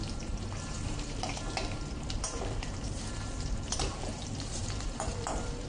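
Besan-battered boiled eggs deep-frying in hot mustard oil in a kadai: a steady sizzle broken by sharp pops and crackles every second or so.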